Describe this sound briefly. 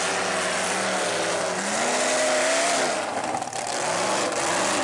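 Lifted 4x4 pickup truck engines revving hard, the pitch repeatedly climbing and dropping, as the trucks drive through a mud bog with their tyres churning through the mud.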